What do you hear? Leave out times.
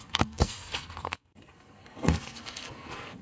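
A car tyre crushing objects on an asphalt road in quick cuts.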